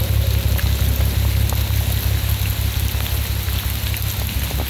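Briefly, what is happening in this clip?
Storm runoff water rushing at a plugged culvert: a steady hiss of water over a deep rumble that slowly fades, with a few sharp ticks.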